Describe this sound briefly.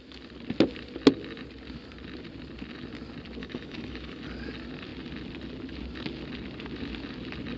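Mountain bike tyres rolling over a loose gravel track, a steady rough rolling noise.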